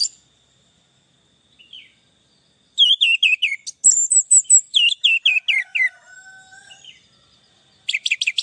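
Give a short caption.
Orange-headed thrush singing.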